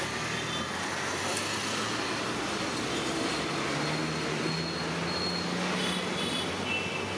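Hot oil sizzling steadily in a wide iron kadai as battered brinjal bajjis deep-fry, mixed with street traffic noise and a low hum that is strongest about halfway through.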